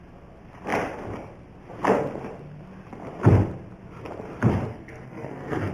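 Sharp thumps of a karateka's feet stamping and stepping during a Shotokan kata: six of them about a second apart, the two loudest and deepest about three and a half and nearly four and a half seconds in.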